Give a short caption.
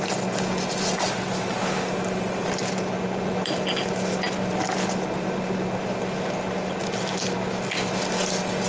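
Sliced cucumbers being hand-mixed with chili seasoning in a ceramic bowl.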